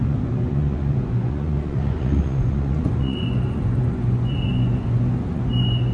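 Sydney Trains Waratah double-deck electric train standing at the platform, its onboard equipment humming steadily. About halfway through, the doors open with a click and a run of short high beeps, about one a second.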